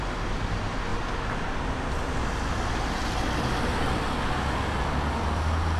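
Road traffic on a main road: steady tyre and engine noise from passing cars, with a deep engine rumble swelling near the end as a vehicle goes by close.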